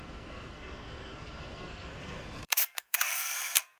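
Steady outdoor background noise, cut off about two and a half seconds in by a camera shutter sound: a few sharp clicks and a short whirr as the photo is taken.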